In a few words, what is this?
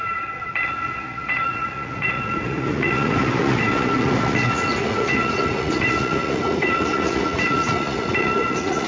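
level crossing bell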